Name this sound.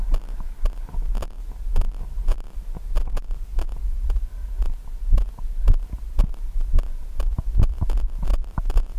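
footsteps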